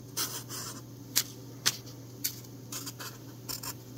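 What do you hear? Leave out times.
Pen tip drawing on a pad of lined paper: a series of faint, short scratchy strokes as lines are drawn.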